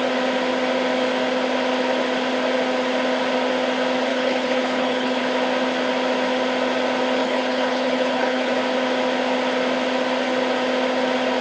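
Hakko smoke absorber (a soldering fume extractor fan) running steadily: an even rush of air with a constant low hum.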